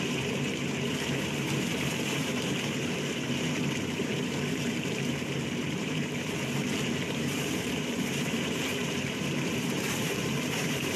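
Steady hiss of beef in hot oil cooking in the open pot as the spices go in, with a few faint crackles.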